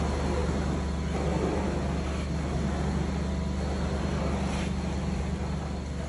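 Carpet extraction wand cleaning carpet: a steady rush of suction air and water through the wand and hose, over a steady low hum from the extraction machine. One louder hiss comes near the end.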